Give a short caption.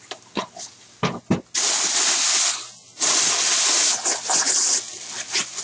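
A gift bag rustling and crinkling in two long stretches as a DVD is pulled out of it, with a few light clicks and knocks of handling around them.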